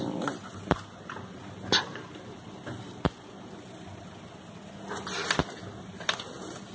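Scattered light clicks and knocks with soft rustling as paper cutouts and a hand-held phone are moved about on a desk, with a busier patch of handling near the end.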